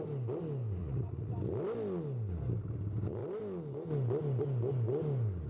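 Suzuki Hayabusa's inline-four engine revved from idle in repeated quick throttle blips, its pitch rising and falling about a dozen times, with two longer revs in the middle, to show off the exhaust note.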